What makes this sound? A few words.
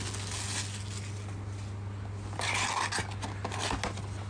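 plastic wrap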